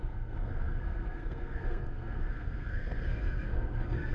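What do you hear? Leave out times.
Twin outboard motors running steadily on a towboat pulling another boat on a taut tow line, with water rushing past the hull.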